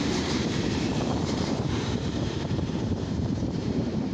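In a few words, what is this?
freight train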